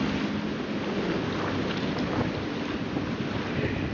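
Surf washing around the pier pilings, with wind buffeting the microphone: a steady rushing noise.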